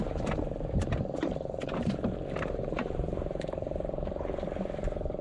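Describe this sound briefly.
Knocks, clicks and thumps on a wooden fishing boat as a handline is hauled in and a barracuda is pulled up and swung aboard, loudest a little before the fish comes over the side. Under it runs a steady low hum.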